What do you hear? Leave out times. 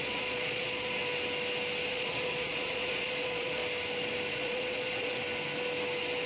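Bagless canister vacuum cleaner running steadily with a constant motor whine over rushing air.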